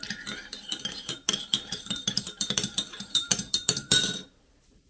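Metal teaspoon stirring a drink in a ceramic mug, clinking rapidly against the sides; the stirring stops about four seconds in.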